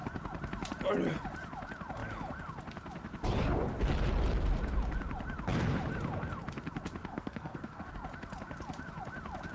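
Several sirens wailing at once, their rising-and-falling wails overlapping. Two heavy explosion booms come through them, about three seconds in and again about two seconds later; the first has a long low rumble.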